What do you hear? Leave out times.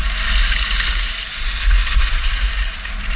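Wind rumbling on the microphone of a skier moving downhill, with the hiss of skis carving on groomed snow swelling and fading with each turn.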